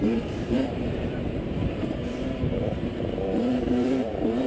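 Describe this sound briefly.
Two-stroke dirt bike engine on the move, its pitch rising and falling over and over as the throttle opens and closes and the gears change. Low rumble from the ride runs underneath.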